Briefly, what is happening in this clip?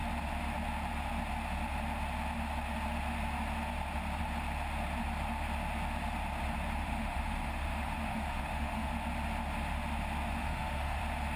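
Light aircraft's piston engine and propeller running steadily in flight, a loud constant drone with no change in pitch.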